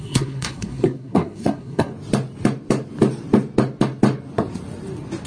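A baker working flatbread dough by hand: a rapid run of about a dozen sharp slaps, about three a second, that stops about a second before the end.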